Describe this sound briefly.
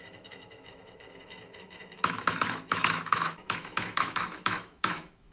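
Marbles rolling softly down the grooves of a wooden marble-run track.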